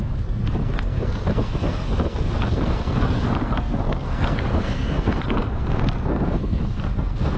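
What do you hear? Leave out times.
Mountain bike ridden fast over a dirt singletrack: a steady rush of wind on the microphone, with a constant run of small rattles and clicks from the bike and tyres over the rough trail.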